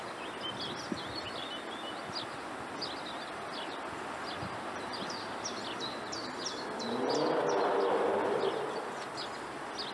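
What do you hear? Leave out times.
Trackside outdoor ambience: a steady background hiss with small birds chirping throughout.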